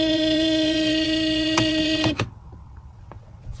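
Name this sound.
warning buzzer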